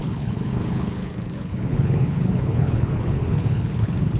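Road traffic: motor vehicle engines running and passing in a steady low rumble.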